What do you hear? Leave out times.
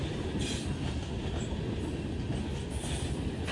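Freight train's tank cars rolling past: a steady rumble of steel wheels on rail with clickety-clack over the rail joints and brief high wheel squeals here and there.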